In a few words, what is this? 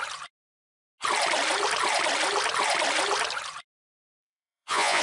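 water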